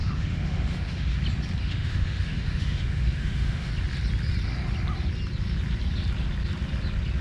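Outdoor ambience: a steady low rumble of wind on the microphone, with faint, scattered bird chirps.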